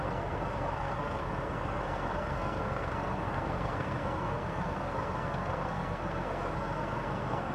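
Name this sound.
engine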